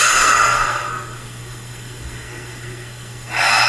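A woman's long breathy sigh out, lasting about a second and a half, then a softer breath in near the end. A steady low electrical hum runs underneath.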